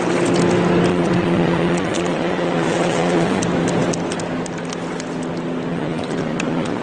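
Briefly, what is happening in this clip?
Steady wash of surf and wind with a low, steady engine hum running through it.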